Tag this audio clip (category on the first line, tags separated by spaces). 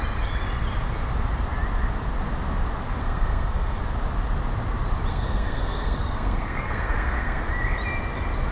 Soundscapes > Nature
nature natural-soundscape alice-holt-forest field-recording raspberry-pi meadow soundscape phenological-recording